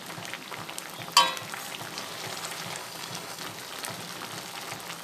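Ridge gourd peels boiling in water in a steel wok, with a steady bubbling crackle while a steel spatula stirs them. About one and a half seconds in there is one short metallic clink.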